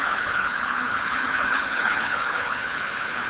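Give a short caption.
Steady street traffic noise with a constant hiss.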